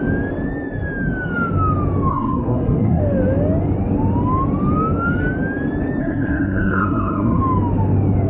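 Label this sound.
siren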